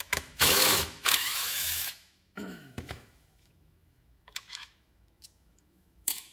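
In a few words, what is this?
cordless screwdriver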